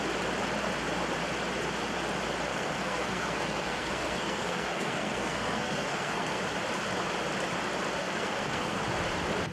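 A gorge stream flowing: a steady, even rush of water that cuts off suddenly near the end.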